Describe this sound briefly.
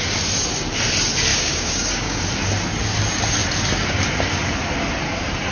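Road traffic on a busy high street: cars and vans passing.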